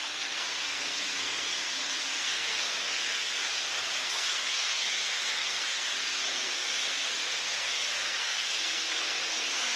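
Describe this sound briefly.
Water jetting from a 1½-inch float-valve inlet into a concrete water tank, a loud, steady hiss: the ball float hangs low, so the valve is open and the tank is filling.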